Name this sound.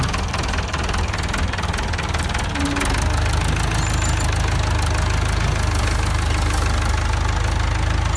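tractor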